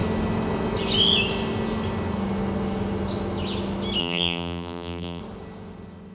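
Songbirds chirping, short calls with quick rising and falling glides every second or so, over low sustained tones, all fading out near the end.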